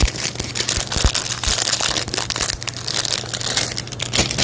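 Plastic snack packaging crinkling and rustling as it is handled, with scattered clicks and a couple of sharper knocks in the first second and a half.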